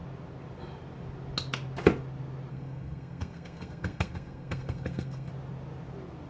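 A scatter of short, sharp clicks and taps from handling paint supplies while loading a brush with paint, the loudest about two seconds in and a quicker run of them in the middle, over a steady low hum.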